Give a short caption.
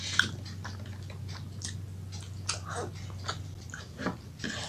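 A person chewing mouthfuls of rice and fish curry eaten by hand.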